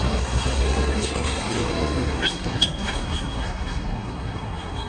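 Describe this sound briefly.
Motor vehicle and road traffic noise.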